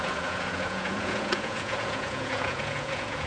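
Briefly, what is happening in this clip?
Steady engine hum with a low drone that drifts slowly in pitch, and a few faint clicks.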